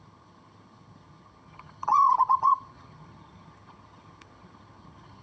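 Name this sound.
zebra dove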